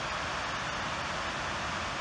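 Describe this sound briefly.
Large waterfall pouring down a rock face: a steady, even rushing of falling water.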